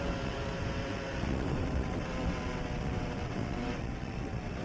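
Enduro motorcycle engine running at a steady pace on a dirt track, with wind noise on the helmet-mounted microphone; the engine note and level ease slightly about four seconds in.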